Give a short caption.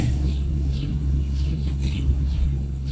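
Small bird chirping.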